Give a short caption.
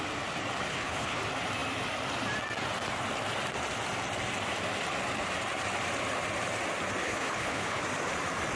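A shallow rocky stream rushing and splashing over stones, roots and a small cascade.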